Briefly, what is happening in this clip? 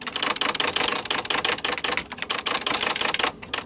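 Typewriter being typed on, its keys striking in quick runs broken by short pauses.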